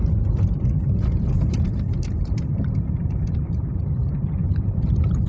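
Car driving on a cracked, patched asphalt road: a steady low rumble of engine and tyres, with scattered light knocks and rattles from the rough surface.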